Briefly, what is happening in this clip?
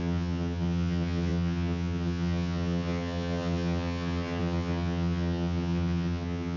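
Rushing water of a waterfall and fast creek.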